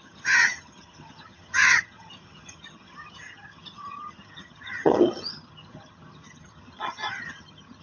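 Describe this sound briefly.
Birds calling outdoors.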